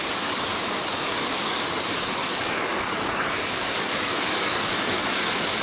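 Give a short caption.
Fast-flowing floodwater of a swollen river rushing steadily and loudly.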